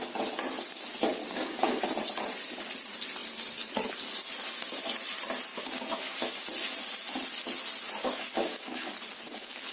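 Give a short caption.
Sliced onions and curry leaves sizzling in hot oil in an aluminium kadai, with the repeated scrape and clink of a perforated metal ladle stirring them.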